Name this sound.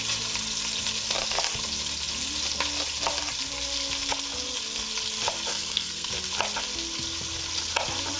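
chopping and frying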